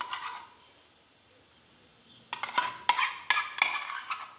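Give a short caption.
Metal spoon clinking and scraping against a glass baking dish as pasta is stirred and levelled.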